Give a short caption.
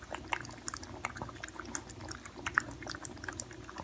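Toy poodles lapping milk from a bowl.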